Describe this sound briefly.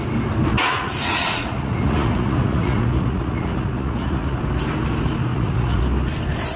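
Short scraping and rustling handling noises as rubber repair material is worked into a tyre sidewall cut, heard over a steady low hum.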